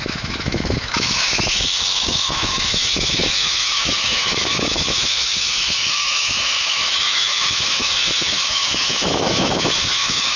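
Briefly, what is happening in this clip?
A handheld electric disc grinder sanding paint off a concrete pool wall, running with a high whine that sags and recovers as the disc is pressed into the wall.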